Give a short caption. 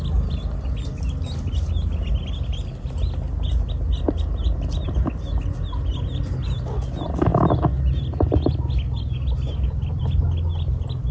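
A crowd of Pekin ducklings peeping, with many short high chirps overlapping, while their bills dabble in a bowl of water, over a steady low rumble.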